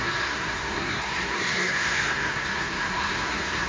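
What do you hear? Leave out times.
CNC milling machine cutting a pocket in a metal block with an end mill under flood coolant.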